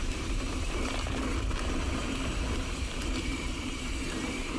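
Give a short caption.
Mountain bike riding on dirt singletrack: knobby tyres roll over the trail with a steady rumble, and the bike rattles over the bumps.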